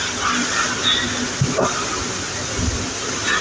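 Paternoster lift running as its open cabin passes a floor: a faint steady hum of the drive, with two short knocks from the moving cabin about one and a half seconds in.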